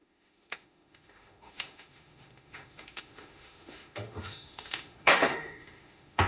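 Fresh green beans snapped by hand, one sharp snap about every second, starting about half a second in, with the pieces clicking into a bowl; the loudest snap comes about five seconds in.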